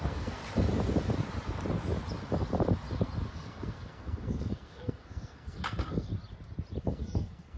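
Wind buffeting a handheld phone's microphone: an irregular low rumble in uneven gusts.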